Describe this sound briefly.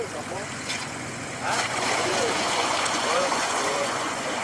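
A 4x4's engine running low and steady.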